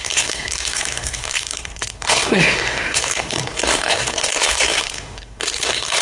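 Cube packaging being handled and unwrapped: crinkling, crackling and tearing, with one sharp snap about two seconds in and a brief pause near the end.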